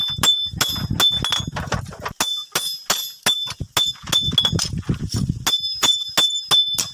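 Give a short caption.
Hand hammer striking red-hot leaf-spring steel on a steel anvil block, forging a cleaver blade.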